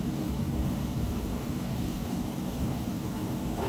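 A train running, a steady rumble with a low hum.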